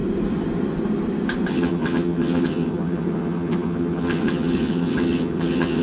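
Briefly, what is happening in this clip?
Hammer blows on steel at a blacksmith's anvil, struck in bursts of several quick strikes with pauses between, over a steady low roar that runs throughout.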